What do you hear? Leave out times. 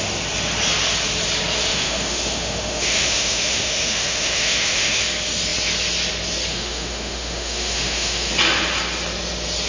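Mazak VTC-20C vertical CNC machining centre running: a steady machine hum with long stretches of hissing and a few brief louder bursts.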